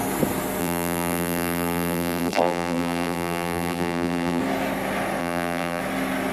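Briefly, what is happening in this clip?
Case 770 backhoe loader's diesel engine running steadily while the backhoe digs, its pitch dipping slightly at times. A few sharp knocks cut through.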